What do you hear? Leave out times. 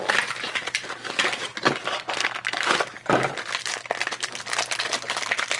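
A small cardboard blind box being opened by hand.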